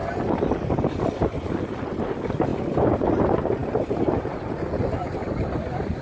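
Wind buffeting the microphone in uneven gusts, a rough rumbling noise that swells and falls, loudest about halfway through.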